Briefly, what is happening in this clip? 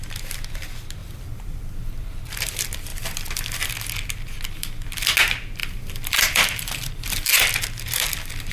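Clear plastic packaging bags crinkling and rustling as parts are handled and unwrapped, with several sharp, loud crackles spread through.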